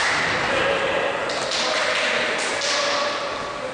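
Indistinct voices of players and onlookers echoing in a large indoor sports hall, rising and falling in several short swells.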